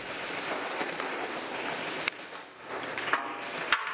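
Scattered airsoft gunfire and BB hits in an indoor arena: sharp cracks, the loudest about two seconds in and near the end, over a steady noisy din.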